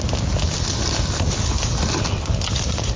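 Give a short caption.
Freshly lit campfire of dry twigs and brushwood burning hard, crackling and popping irregularly over a low steady rumble.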